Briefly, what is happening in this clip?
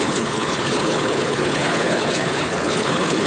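Vehicle cab noise while rolling slowly downhill on a rough dirt track.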